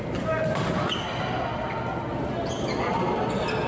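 Badminton rackets striking a shuttlecock during a doubles rally: several sharp pops, the loudest about a second in, echoing in a large hall.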